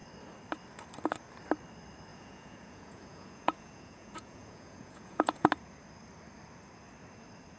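Crickets chirring steadily in the background, with a scattering of short sharp clicks and taps: a cluster in the first two seconds, one near four seconds, and another quick cluster about five and a half seconds in.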